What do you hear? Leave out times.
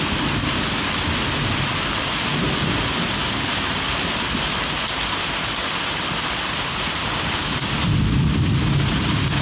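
Steady rain with thunder rumbling several times.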